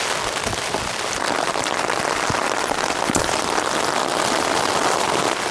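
Rain pattering on a nylon tent flysheet, heard from inside the tent, with tent fabric rustling and crackling for a few seconds around the middle. A single sharp click comes about halfway through.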